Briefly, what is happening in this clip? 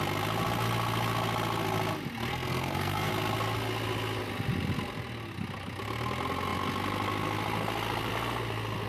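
Diesel engine of a JCB 3DX backhoe loader working while it loads sand.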